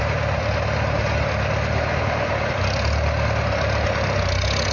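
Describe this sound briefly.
International Farmall Super A tractor's four-cylinder gasoline engine running steadily as the tractor drives slowly.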